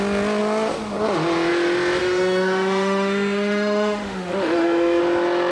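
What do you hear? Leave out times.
Škoda 120 LS race car's rear-mounted four-cylinder engine at full throttle up a hill climb, its pitch climbing steadily in each gear and dropping at every upshift, several times over.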